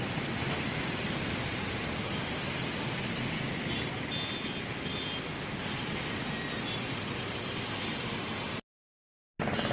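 Steady rushing of a swollen, muddy river in flood after heavy rain, fast turbulent water. The sound cuts out completely for under a second near the end.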